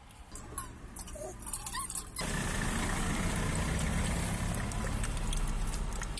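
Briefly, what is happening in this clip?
A puppy lapping water from a metal bowl, with small wet clicks.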